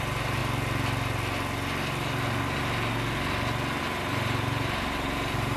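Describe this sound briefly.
Engine of a homemade hydraulic water-well drilling rig running steadily as the drill pipe turns down through soft sand.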